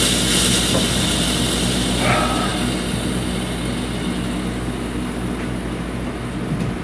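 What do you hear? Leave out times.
Hand work down in a truck's engine bay.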